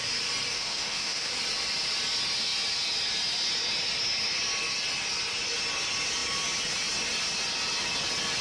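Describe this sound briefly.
Large diamond circular blade of a gantry bridge saw cutting through a row of granite blocks with water spray.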